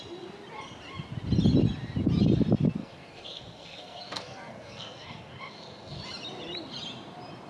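Small birds chirping and twittering, with a brief cluster of low thumps about one and a half seconds in.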